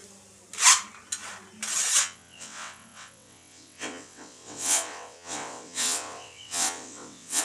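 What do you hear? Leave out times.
Metal spoon stirring and tossing peanuts frying in oil inside a steel mesh strainer, with repeated light clicks, taps and scrapes against the mesh and rim over a faint sizzle.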